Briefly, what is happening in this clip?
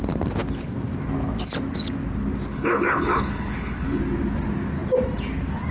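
Dog barking.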